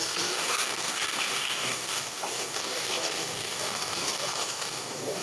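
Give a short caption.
Outdoor ambience: scattered faint crackles and rustles over a steady hiss.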